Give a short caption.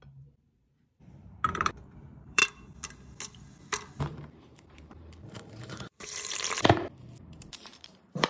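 A run of close-up kitchen sounds, cut together with abrupt breaks: short crisp handling noises and taps.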